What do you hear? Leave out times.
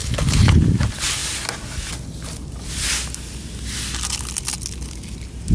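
Close crunching and crinkling handling noises, coming in short bursts.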